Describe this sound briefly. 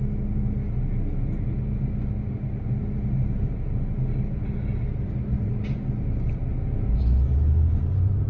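MTR Kwun Tong Line M-Train traction motors whining with a steadily rising pitch as the train pulls out and speeds up, over the loud low rumble of the car running on the track.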